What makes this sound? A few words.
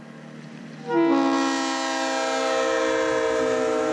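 train horn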